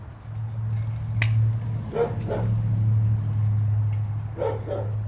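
A dog barking in quick pairs, three double barks a couple of seconds apart, over a loud steady low hum. A sharp click sounds about one and a half seconds in.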